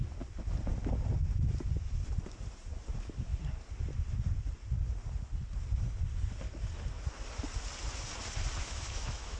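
Wind buffeting the microphone of a camera riding on a moving sled, in uneven low gusts. A hiss of the sled sliding over snow builds up in the last couple of seconds.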